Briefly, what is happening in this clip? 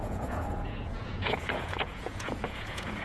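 Pencil scratching on paper close up.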